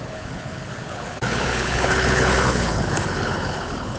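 Motorcycle engines running close by on a road. The sound steps up suddenly about one and a half seconds in, with a stronger low rumble, then eases off near the end.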